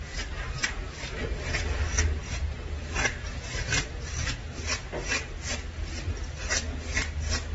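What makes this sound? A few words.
hair pick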